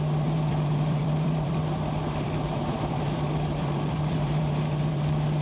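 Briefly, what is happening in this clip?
A Corvette's engine and road noise heard inside the cabin at speed on the track.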